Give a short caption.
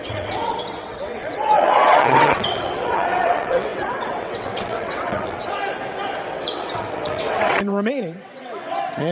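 Basketball game sound in an arena: a ball bouncing on the hardwood court.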